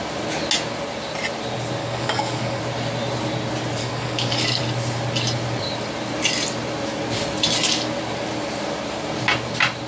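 Metal fork and spoon clinking and scraping against a plate while eating, in scattered light taps with two sharper clinks near the end.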